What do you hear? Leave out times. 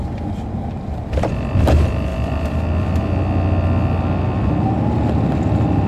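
Caterpillar C13 ACERT diesel engine of a 2007 MCI D4500CL coach, heard from on board, running under way with a steady low hum.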